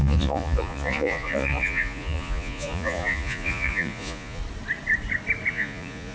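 A bird singing, repeating a short phrase of quick high notes three times, about every two seconds, over a faint low rumble that fades after the first second.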